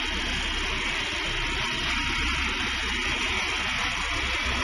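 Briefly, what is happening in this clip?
Electric motors and rotors of a small RC helicopter.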